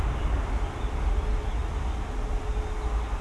Schönhausen, Elbe, train bridge - ICE passing
ICE train crosses river Elbe direction Berlin
(SD702, Audio technica BP4025)
Hämerten, Germany, 19 May 2012